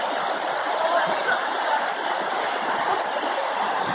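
River water rushing over rocks in a shallow rapid: a steady, even noise.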